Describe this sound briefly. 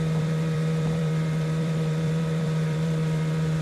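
1975 Evinrude 9.9 hp two-cylinder two-stroke outboard running at steady speed under way, a constant drone that does not change in pitch.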